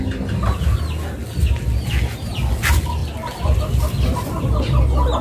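Chickens clucking, busier in the last couple of seconds, with many short high chirps throughout and a low rumble underneath. A single sharp click comes about two and a half seconds in.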